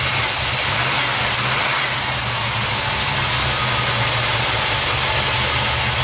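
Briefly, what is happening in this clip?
Freshly rebuilt small-block Chevy 350 V8 idling steadily, with a little valve-train noise on one side that the owner thinks needs another valve adjustment.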